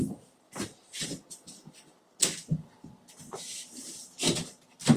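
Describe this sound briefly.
Irregular knocks, taps and scraping rustles as a length of baseboard trim is handled and pressed into place against the wall and tiled floor, with a few sharper knocks among them.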